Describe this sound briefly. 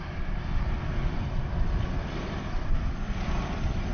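ATR twin-turboprop airliner on final approach to land.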